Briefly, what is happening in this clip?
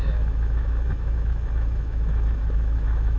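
Cessna 172's piston engine and propeller running at taxi idle, a steady low drone heard from inside the cabin.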